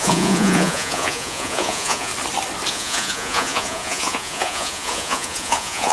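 Dog gnawing a raw cattle bone on concrete: scattered small clicks and scrapes of teeth on bone, with a short low growl about half a second in and a sharper crack near the end.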